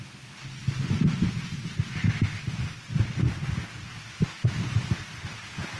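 A run of irregular low thuds and bumps, about a dozen over a few seconds, with two sharper knocks about four seconds in, the second the loudest.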